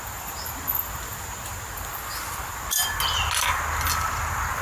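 Two sharp clinks about half a second apart, around three seconds in, from a metal measuring spoon and spice containers being handled at a glass mixing bowl. Behind them is a quiet, steady hiss.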